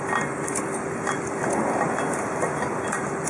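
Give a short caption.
Irregular small metal clicks and clinks of a hex key working the set screw of a bracket clamped on a chrome steel tube, over a steady faint hum.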